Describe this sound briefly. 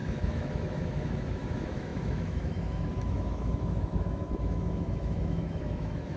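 Steady outdoor rumble of wind on the microphone.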